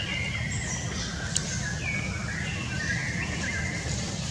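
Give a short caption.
Outdoor ambience of many small birds chirping and calling over a steady low rumble.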